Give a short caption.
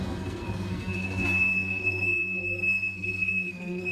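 Loaded freight cars of a passing manifest train, covered hoppers and tank cars, rolling by with a steady rumble from the wheels on the rails.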